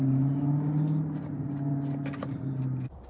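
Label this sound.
motor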